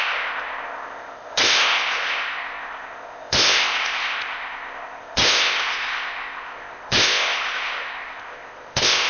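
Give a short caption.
Zastava PAP M92 AK pistol in 7.62×39 fired through a Sandman-S suppressor.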